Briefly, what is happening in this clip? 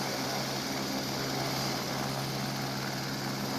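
Helicopter running on the ground with its rotor turning: a loud, steady drone with a low hum that does not change.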